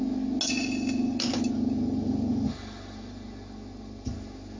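Two sharp glass clinks, about half a second in and again under a second later, as glass rods knock together at the lampwork bench. Under them a steady low hum cuts off suddenly about two and a half seconds in, and a soft knock follows near the end.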